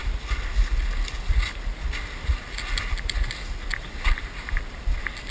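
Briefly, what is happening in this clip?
Plastic sled scraping and bumping over packed, trampled snow, with irregular crunching knocks. Wind rumbles on the camera's microphone.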